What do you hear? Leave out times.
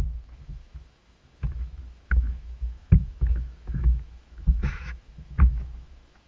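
Electric ride-on toy tractor driving, its plastic wheels and body rumbling loudly with a faint whine from the drive, picked up through the toy's body.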